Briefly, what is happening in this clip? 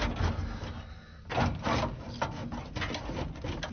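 Handling noise from a truck's dash wiring harness being worked loose by hand: irregular clicks, knocks and scraping of plastic plugs and wires.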